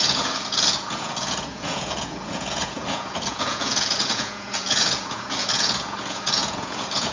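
Electric hand mixer running, its beaters whipping instant vanilla pudding and whipped topping in a bowl, the sound swelling and dipping as the beaters move through the mixture.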